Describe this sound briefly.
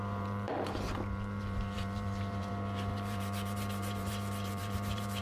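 Rhythmic back-and-forth rubbing of an abrasive Scotch-Brite pad on a spray-lubed steel tailshaft, polishing off rust.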